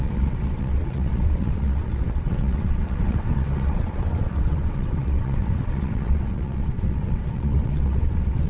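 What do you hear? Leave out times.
Steady road and tyre rumble of a car at highway speed, heard from inside the cabin.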